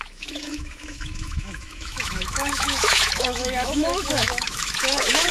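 Water running from a public drinking fountain, louder from about one and a half seconds in.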